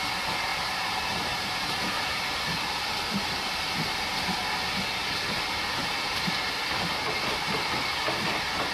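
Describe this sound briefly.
Steam train: a steady hissing rush of steam and running noise with light, irregular low knocks throughout.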